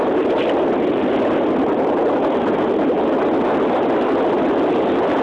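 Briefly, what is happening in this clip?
Steady, loud rush of wind buffeting a phone's microphone while skiing fast downhill through powder snow.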